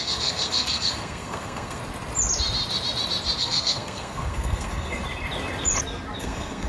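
A songbird singing: a high falling note followed by a rapid trill, heard twice. Later come faint short chirps over a low rumble, and a single thump near the end.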